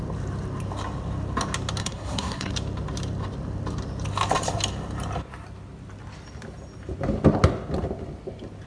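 Small clicks and crinkling of a plastic piping bag as cookie dough is squeezed and worked in it on a countertop, with a louder squelching scrape about seven seconds in as dough is pressed out onto the baking tray. Under it runs a low steady hum that stops about five seconds in.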